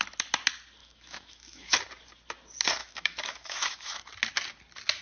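Cardboard backing card being torn and peeled off a clear plastic blister pack of toy trains by hand: a string of irregular sharp crackles, clicks and tearing sounds, loudest about two and three seconds in.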